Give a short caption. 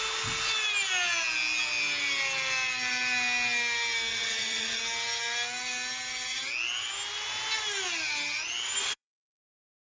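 Dremel rotary tool grinding wood.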